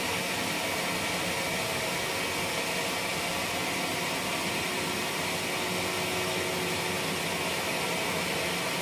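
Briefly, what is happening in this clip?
Band sawmill blade cutting lengthwise through a wadang (Pterospermum javanicum) log, a loud, steady sawing noise over the running mill.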